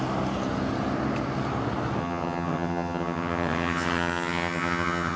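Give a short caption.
Road traffic.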